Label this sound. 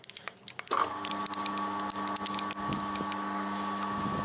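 machine motor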